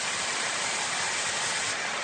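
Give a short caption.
Horizontal band sawmill running, its blade cutting lengthwise through a log of red incense wood with a steady, high rushing noise.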